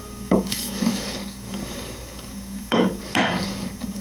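A mallet striking a chisel, chopping dovetail waste out of softwood: four sharp knocks, one about half a second in and three close together near the end.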